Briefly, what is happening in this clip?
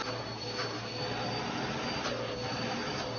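Vacuum cleaner running steadily, its hose and upholstery tool drawn over a fabric sofa cushion, with a steady high whine.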